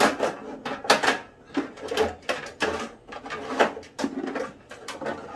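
The outer cover of an all-in-one diesel air heater being worked loose and lifted off its frame by hand: a run of irregular clatters, knocks and scrapes.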